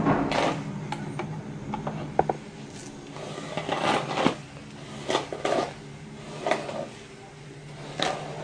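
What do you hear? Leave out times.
A hairbrush being drawn through hair.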